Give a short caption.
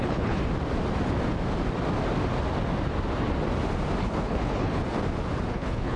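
Loud, steady wind rush over the onboard camera microphone of a Skywalker RC plane in flight, low and buffeting, as the plane comes down low over the fields.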